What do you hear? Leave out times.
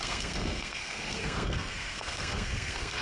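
Mountain bike rolling down a dirt trail: wind rumble on the microphone and tyre noise on dirt, broken by frequent short knocks and rattles as the bike goes over roots and rocks.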